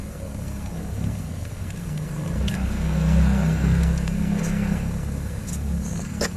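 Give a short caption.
Mother cat purring steadily while her newborn kittens nurse.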